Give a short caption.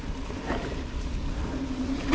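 Canyon Spectral mountain bike rolling along a dirt forest singletrack: a steady low rumble of tyres and wind with a faint hum, broken by a few sharp clicks and knocks from the bike over the trail.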